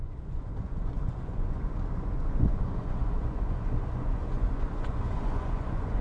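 Wind buffeting the microphone: a steady rumbling noise, with a short low thud about two seconds in.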